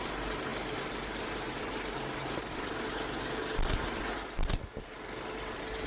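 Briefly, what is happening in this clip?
Old film projector running.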